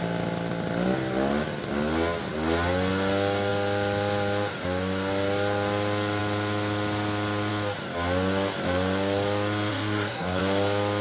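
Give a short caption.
Power sprayer's small petrol engine catching on a pull of the recoil starter and running, its speed rising and falling repeatedly.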